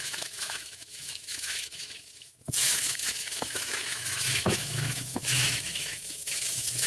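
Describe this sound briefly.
Gift wrapping being handled, crumpled and torn open by hand.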